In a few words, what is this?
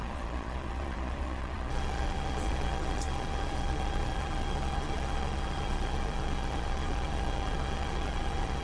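fire engine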